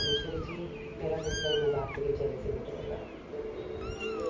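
Kitten mewing: three loud, high mews, each rising then falling in pitch, with a fainter mew between the second and third.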